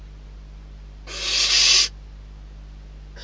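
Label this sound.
barn owl chick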